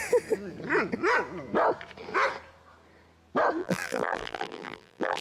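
A dog barking repeatedly in short barks, warning off a goat. It pauses about three seconds in, then barks again.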